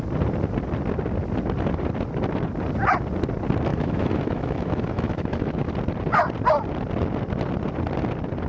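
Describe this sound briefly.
Strong wind buffeting the microphone in a steady, gusty rush. Four short, sharp calls cut through it.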